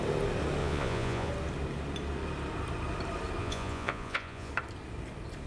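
Chopsticks and small bowls clicking three times a little past the middle, over a steady low rumble.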